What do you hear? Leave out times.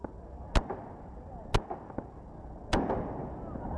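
Fireworks going off.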